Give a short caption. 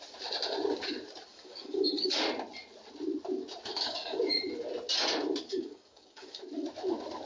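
Racing pigeons cooing over and over.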